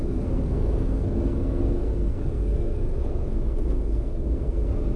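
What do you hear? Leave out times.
A vehicle's engine running while driving along a road, its pitch drifting slowly up and down with speed, over a constant low rumble of wind and road noise.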